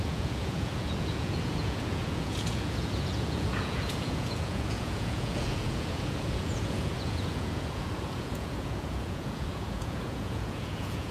Wollankstraße, Berlin, Deutschland - Wollankstraße, Berlin - backyard between garages, children shouting, passers-by, siren, airplane, flies
Wollankstraße, Berlin - Backyard between garages, children shouting, passers-by, siren, airplane, flies.
[I used the Hi-MD-recorder Sony MZ-NH900 with external microphone Beyerdynamic MCE 82]
Berlin, Germany, 13 October 2012, ~13:00